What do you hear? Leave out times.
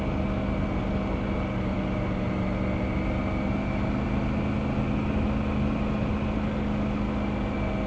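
Triumph Tiger 900's three-cylinder engine running steadily at low revs.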